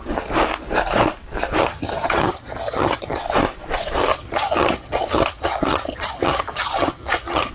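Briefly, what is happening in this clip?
Close, crisp crunching and chewing as a person bites into a hard purple crystal candy, a dense run of irregular crackling crunches picked up by a clip-on microphone.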